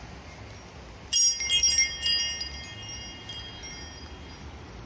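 Tubular wind chime struck about a second in, several tubes sounding in quick succession, then ringing on with clear overlapping tones that fade over a couple of seconds.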